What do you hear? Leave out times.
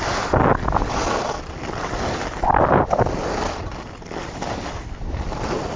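Alpine skis scraping and carving over groomed piste snow. Each turn brings a swelling hiss.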